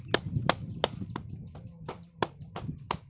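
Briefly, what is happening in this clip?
A wooden stick hammering down on the tops of a woven bamboo tree guard's stakes, driving it into the ground.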